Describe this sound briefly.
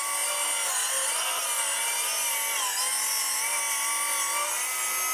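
DeWalt DCS570 20V cordless 7-1/4-inch circular saw with a thick-kerf blade cutting lengthwise along a wooden board. Its motor whine runs steadily under load, dipping briefly in pitch a few times as the blade bogs.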